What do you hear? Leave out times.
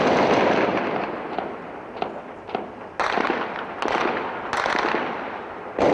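Gunfire in the distance.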